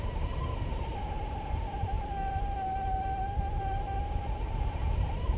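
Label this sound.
wind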